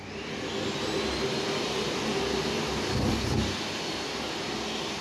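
Miele CX1 canister vacuum cleaner's motor spinning up with a rising whine over about a second, then running steadily. About two and a half seconds in, a few short low knocks as socks are pulled into the floor head.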